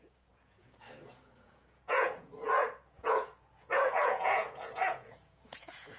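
A dog barking: three short barks about half a second apart, then a longer, rougher run of barking.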